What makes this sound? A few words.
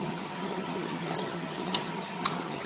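computer keyboard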